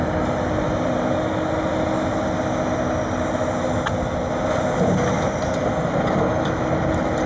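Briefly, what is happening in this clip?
Sennebogen 870 M material handler running steadily while its grapple swings a load of timber onto a log truck.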